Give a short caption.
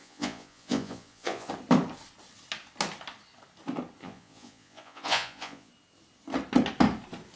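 Plastic top half of a Mk3 Ford Focus airbox being pushed and knocked down onto its lower half: a string of irregular hard-plastic clunks, clicks and rattles, a few sharper knocks among them.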